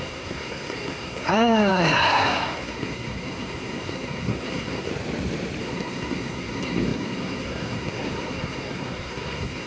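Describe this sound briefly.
Steady rain falling on wet pavement.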